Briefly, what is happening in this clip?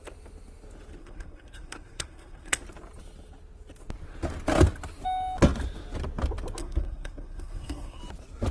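Plastic dash trim panels of a Mercury Mountaineer being pressed and snapped back onto their clips: a long run of irregular clicks, snaps and knocks with handling rustle.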